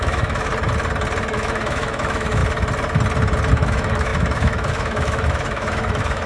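Tractor engine running steadily, with a low rumble and an even hum, while it pulls a tine cultivator through the soil between crop rows.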